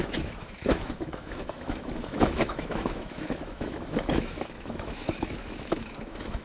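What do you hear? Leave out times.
Mountain bike ridden over a rough trail: a continuous rumble of tyres on the ground with the bike rattling and many sharp knocks and clicks throughout.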